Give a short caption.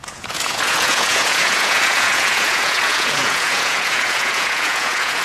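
Audience applauding: a few scattered claps.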